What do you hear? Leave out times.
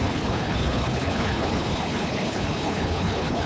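Passenger train coaches rolling slowly over the rails, a steady low rumble of wheels on track.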